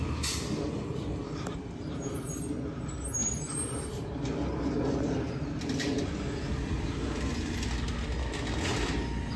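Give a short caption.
Diesel garbage truck engine running and revving in surges as the truck packs out a load of yard waste.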